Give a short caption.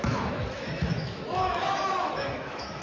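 Echoing gym noise during a volleyball game.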